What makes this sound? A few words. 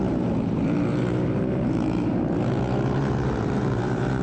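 kart engine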